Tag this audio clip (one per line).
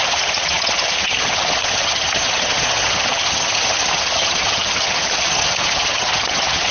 fizzy-drink
carbonation
cola
drink